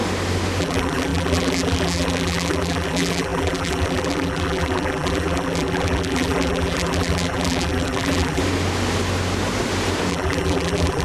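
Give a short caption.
Passenger ferry underway: a steady low engine drone under the rushing hiss of the churning wake, with wind on the microphone.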